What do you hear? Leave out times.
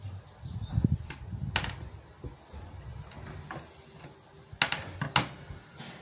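Hands handling and folding cloth on a tabletop.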